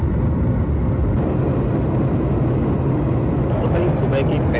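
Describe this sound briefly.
Boeing 737 jet engines at takeoff thrust, heard from a cabin window seat.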